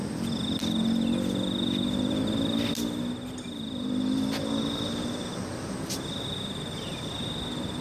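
An insect trilling steadily at a high pitch, with short breaks just after the start and about five and a half seconds in, over a low hum. Two sharp clicks stand out, about half a second in and about two and a half seconds in.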